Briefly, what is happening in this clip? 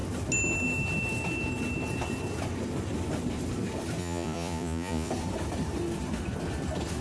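Train rumbling along the rails with wheels clicking over the track as a diesel locomotive passes on the next line.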